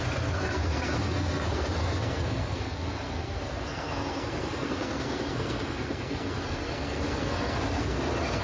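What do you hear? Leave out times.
Container well cars of an intermodal freight train rolling past: a steady rumble and clatter of steel wheels on the rails.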